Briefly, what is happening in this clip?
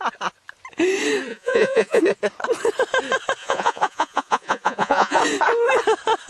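A young man laughing helplessly while being tickled.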